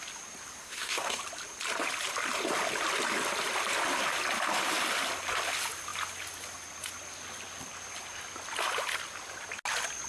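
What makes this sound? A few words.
water splashing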